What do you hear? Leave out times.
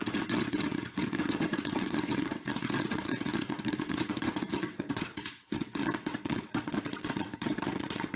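Popcorn kernels for kettle corn popping in quick, dense succession inside a West Bend Stir Crazy electric popper, over a steady low hum: the batch is at full popping pace.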